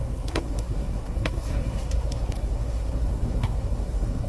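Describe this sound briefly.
Ford car's engine running steadily with a low rumble, heard from inside the cabin while it rolls at walking pace, with a few faint clicks. The engine keeps running although the push-button start/stop has been pressed while driving.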